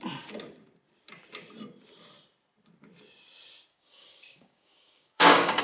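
Metal lathe chuck being loosened with its chuck key and a brass tube slid out of the jaws: short scraping and grinding rubs in several bursts. About five and a half seconds in comes one loud metallic clank with a brief ring.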